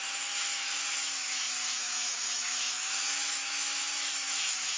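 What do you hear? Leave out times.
A handheld angle grinder with a green polishing disc runs against a steel knife blade with a steady, slightly wavering whine.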